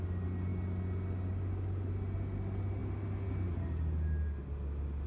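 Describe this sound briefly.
Cummins ISC inline-six diesel of a New Flyer D40LF transit bus, heard from inside the bus as it pulls under way, with a low drone slowly rising in pitch.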